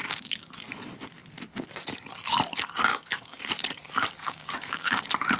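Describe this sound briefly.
Crunching bites and chewing of crispy fried chicken with a garlic-breadcrumb coating.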